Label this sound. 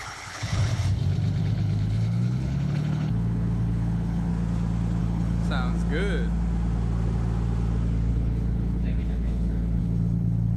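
car engine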